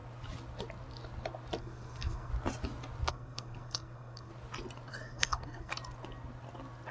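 Close-miked chewing with wet mouth clicks and a few light crunches, irregular, over a steady low hum.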